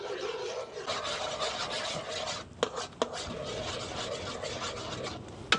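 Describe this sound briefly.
Steady scraping and rubbing of hard objects.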